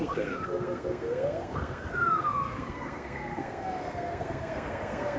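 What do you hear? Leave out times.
Emergency vehicle siren sounding in whoops, each rising quickly and falling away.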